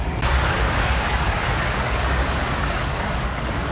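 A vehicle's tyres running through shallow muddy floodwater: a steady rushing hiss of water that starts suddenly about half a second in, over the low rumble of the vehicle.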